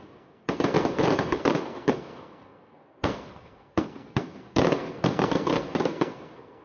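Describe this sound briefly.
Italian daytime firework battery (batteria) of firecrackers fired along strung lines, going off in loud sharp bangs.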